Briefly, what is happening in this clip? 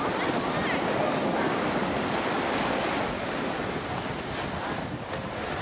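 Ocean surf breaking and washing up the shore in a steady rush, with wind buffeting the microphone.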